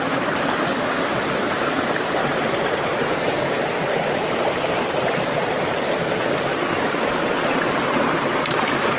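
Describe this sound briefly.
Stream water running steadily over rocks.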